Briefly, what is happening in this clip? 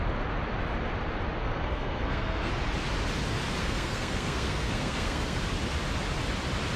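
Upper Yosemite Falls pouring over its granite brink: a loud, steady rush of falling water.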